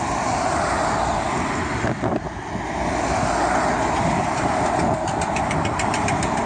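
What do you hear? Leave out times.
Road traffic: cars and lorries driving past on a multi-lane road, a steady wash of tyre and engine noise that swells and fades as vehicles go by.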